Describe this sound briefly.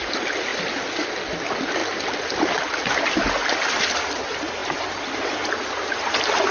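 Steady rushing of flowing water, like a stream.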